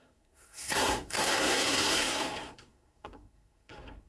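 Pneumatic air ratchet running on a nut of a fog-lamp bracket bolt: a short burst, then a longer run of about a second and a half, followed by two brief blips.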